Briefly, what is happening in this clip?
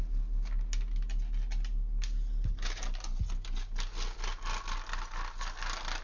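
Homemade MDF ported subwoofer playing a deep steady tone.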